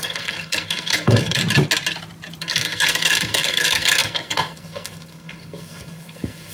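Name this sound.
whisk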